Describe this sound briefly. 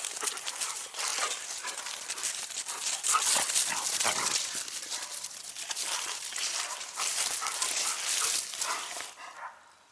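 Two dogs play-fighting on grass and dry leaves.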